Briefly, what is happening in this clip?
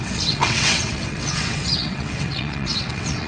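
Damp cement being squeezed and crumbled by hand, giving soft gritty crunching and crumbling. Small birds chirp repeatedly in the background throughout.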